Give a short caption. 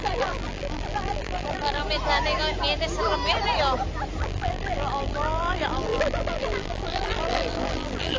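The steady low hum of a vehicle engine carrying a group.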